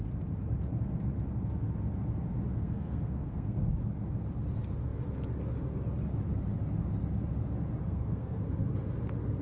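A car cruising at highway speed, heard inside its cabin: a steady, low rumble of road, tyre and engine noise.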